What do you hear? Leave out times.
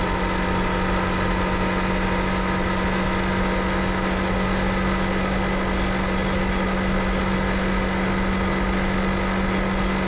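Honda CRF250 Rally's single-cylinder engine running at a steady cruising speed, its pitch holding constant with no shifts or revving.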